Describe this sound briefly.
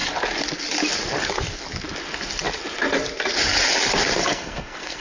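Riding over a rough, bumpy track: irregular knocks and rattles as the wheels hit bumps.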